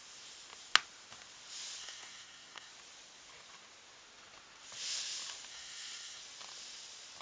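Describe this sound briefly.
Fine magnetite powder being poured around a graphite crucible.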